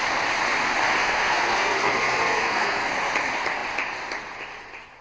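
Audience applauding in a steady patter, with a few single claps standing out as it thins and dies away near the end.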